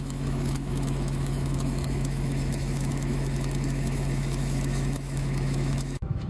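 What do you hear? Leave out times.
Stick (manual metal arc) welding: the arc crackles and sizzles steadily, with a steady low hum underneath.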